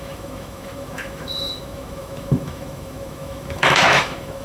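A cat walking over a wooden desk knocks over small plastic toy soldiers: a soft thump about two and a half seconds in, then a brief, loud clatter about three and a half seconds in. A faint steady hum from an air purifier runs underneath, with a short high beep from its buttons about one and a half seconds in.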